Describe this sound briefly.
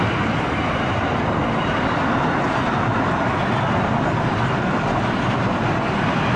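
Container wagons of a long intermodal freight train rolling past: a steady, unbroken noise of steel wheels running on the rails.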